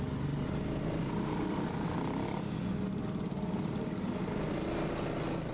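Yamaha maxi-scooter running at low speed in traffic, its engine mixed with steady wind and road noise on the mounted camera's microphone.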